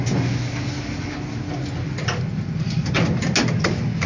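Montgomery Kone elevator car hum, with a faint steady tone that stops about two seconds in. Several sharp clicks follow, the last near the end.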